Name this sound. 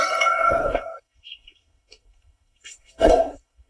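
metal ding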